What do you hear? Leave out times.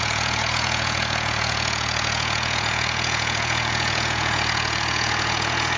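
Al Ghazi 65 HP tractor's diesel engine running steadily as it pulls a cultivator through ploughed soil.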